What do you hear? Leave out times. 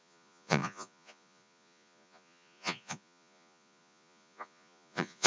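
Computer keyboard keys clicking in short bursts of typing.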